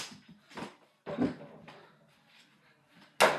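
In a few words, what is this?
mini basketball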